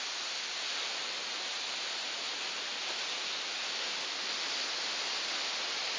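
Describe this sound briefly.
Ocean surf breaking on a sandy beach: a steady hissing wash of waves that swells and eases only slightly.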